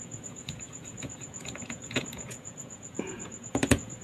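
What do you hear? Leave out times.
Scattered light clicks and taps of a precision screwdriver turning out the small midframe screws of an opened Redmi 9S smartphone.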